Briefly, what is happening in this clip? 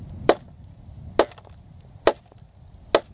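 Hand-held stone hammer striking a red-hot chunk of iron bloom on a wooden block.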